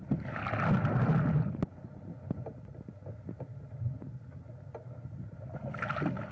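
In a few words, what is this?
ocean waves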